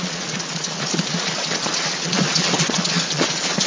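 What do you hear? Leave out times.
Meltwater dripping steadily off a snow-laden roof, sounding like rain.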